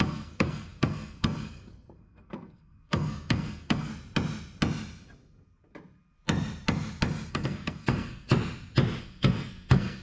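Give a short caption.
Hammer striking a cold chisel to cut through a car's rusty steel quarter panel and its spot welds.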